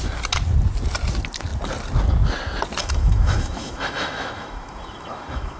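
Wellington boots treading down freshly backfilled soil around a newly planted bare-root blackcurrant, firming it in: irregular soft thuds and scuffs with a few sharper clicks.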